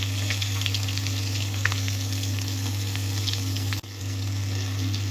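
Raw potato chunks sizzling in hot vegetable oil in an aluminium kadai, a steady hiss with scattered small crackles, over a steady low hum. The sound drops out for an instant about four seconds in, then the sizzling resumes.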